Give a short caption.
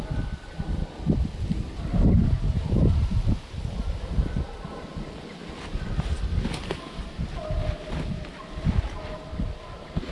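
Wind gusting on the microphone, a rumbling buffeting that rises and falls throughout. Faint, short broken calls sound in the distance, and there are a few sharp clicks.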